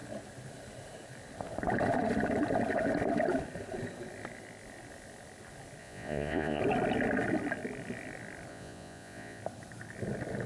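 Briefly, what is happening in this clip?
Scuba diver's exhaled air bubbling out of the regulator, heard underwater.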